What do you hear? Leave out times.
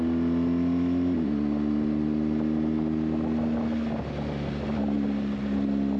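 Motorcycle engine running under way, its pitch rising and falling with the throttle.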